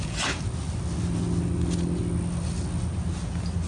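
A used Swiffer dry cloth being unfolded and smoothed flat by hand, giving a faint rustle, with one sharp click about half a second in over a faint low hum.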